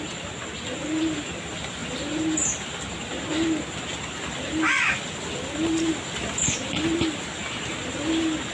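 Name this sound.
bird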